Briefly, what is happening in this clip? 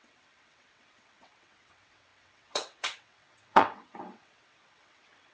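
Objects handled on a wooden bar top, a cinnamon shaker set down and a margarita glass picked up.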